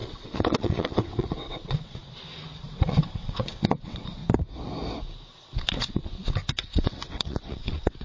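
Kitchen handling noise: the camera rubbing against a shirt, with irregular knocks and clicks. In the second half come sharp clinks of a metal fork against a ceramic bowl as eggs are beaten.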